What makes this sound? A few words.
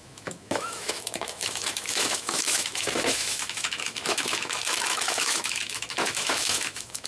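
plastic wrapping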